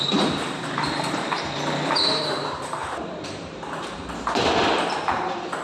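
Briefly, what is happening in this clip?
Table tennis rally: a plastic ball clicking off the table and off paddles faced with long-pimpled rubber, a handful of hits, some with a short ringing ping.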